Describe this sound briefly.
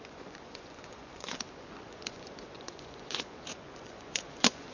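Papery birch bark being peeled and torn off a dead birch trunk by hand: a scattered series of sharp cracks and crackles.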